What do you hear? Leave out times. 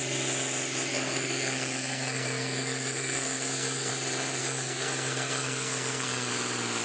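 Ford 9000 pulling tractor's diesel engine running hard and steady under full load as it drags the pulling sled.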